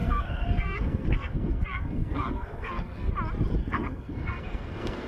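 An animal in a beach colony of seals and sea lions calling over and over, short rising-and-falling calls about twice a second, over a steady low rumble.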